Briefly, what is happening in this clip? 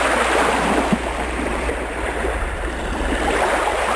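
Ocean surf: waves washing in and out.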